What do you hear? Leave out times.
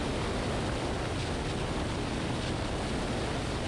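2018 Nissan Armada driving at speed: steady road and wind noise with a heavy low rumble, unchanging throughout.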